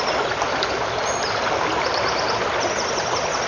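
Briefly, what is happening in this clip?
River water flowing, a steady rushing that does not change.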